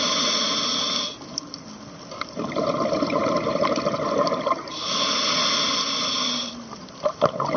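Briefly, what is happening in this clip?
Scuba diver breathing through a regulator underwater.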